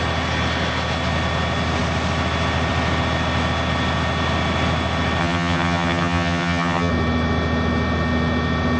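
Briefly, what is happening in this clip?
Heavy engine running steadily with a deep hum over a wash of noise.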